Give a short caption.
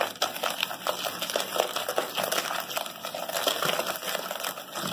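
Spoon beating ghee and powdered sugar in a plastic bowl. A few scattered taps.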